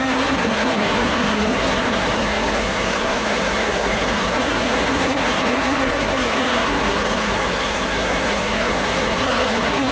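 Steady hum and hiss of a running fan, with one light click near the end.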